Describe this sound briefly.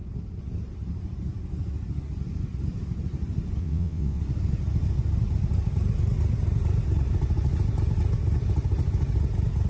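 Roush 427 V8 with ceramic-coated side pipes running just after a cold start.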